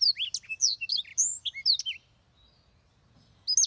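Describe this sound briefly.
Black-throated canary singing.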